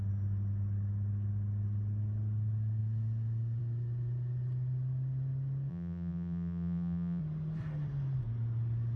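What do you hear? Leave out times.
2003.5 Mazdaspeed Protege's turbocharged 2.0-litre four-cylinder, heard from inside the cabin.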